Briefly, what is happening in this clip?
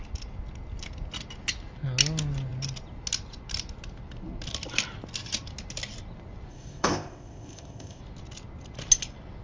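Copper-pipe flaring tool worked by hand on a copper refrigerant line: a run of small metal clicks and clinks as the flare is formed, with a few louder clanks.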